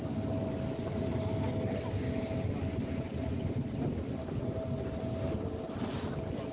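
Vaporetto's diesel engine running steadily under way, a constant low rumble with a steady hum on top, mixed with the rushing churn of its wake along the hull.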